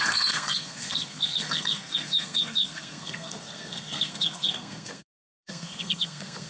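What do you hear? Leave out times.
Ducklings peeping: many short, high cheeps in quick runs.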